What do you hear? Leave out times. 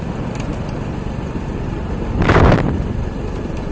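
Wind buffeting the microphone: a steady low rumble.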